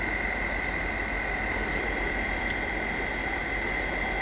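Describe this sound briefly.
Hot air rework station blowing through its nozzle: a steady rush of air with a steady high whine from its blower motor.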